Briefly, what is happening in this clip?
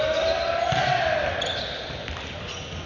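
A volleyball rally in a large, echoing gym.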